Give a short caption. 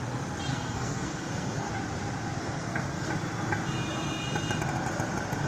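Road traffic on wet asphalt: vehicles passing with a steady hiss from tyres on the wet road, and a few short horn toots through the traffic.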